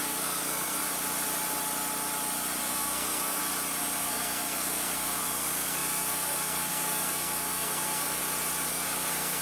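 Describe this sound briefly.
Portable band sawmill running steadily: its engine and band blade make a constant drone with a few steady whining tones over it.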